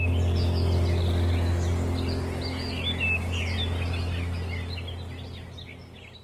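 Small birds chirping and calling over a low, steady drone, and the whole sound fades out gradually to near nothing by the end.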